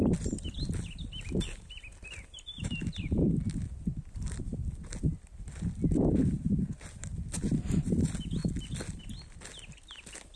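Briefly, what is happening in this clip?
Footsteps on dry, cracked clay ground.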